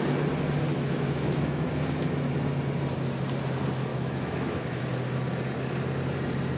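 Snowmobile engine running steadily while riding, heard from on board: a constant low hum over a steady rushing noise.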